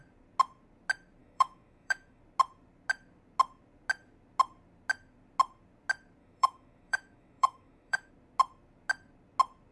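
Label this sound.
metronome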